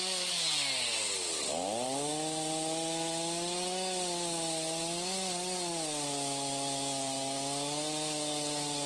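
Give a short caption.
Stihl MS-290 Farm Boss two-stroke chainsaw cutting up a fallen dead pine. The engine revs up and falls back several times.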